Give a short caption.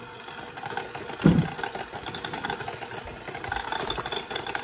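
Electric hand mixer running steadily, its beaters whisking a liquid batter of egg, oil, sugar and mashed banana in a glass bowl.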